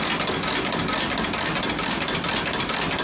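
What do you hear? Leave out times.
JL-Z200 automatic non-woven folding and cutting machine running: a steady, fast, even mechanical clatter.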